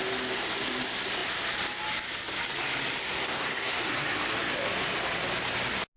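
Steady hiss-like background noise of a busy room around a model railway layout, with faint voices, cutting out completely for a moment about six seconds in.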